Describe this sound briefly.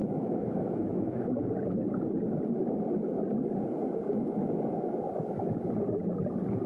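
Muffled, steady rushing of wind and propeller noise in flight, as picked up by a GoPro mounted on a 5-inch FPV quadcopter.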